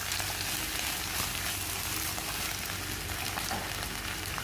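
Fresh spinach leaves sizzling and crackling steadily in hot oil with sautéed onion in a pan. A wooden spatula tosses them at the start.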